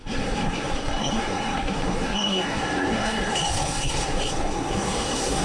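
Heavy harvest machinery running steadily: a loud rumble with a constant whine over it, cutting in abruptly just after the start.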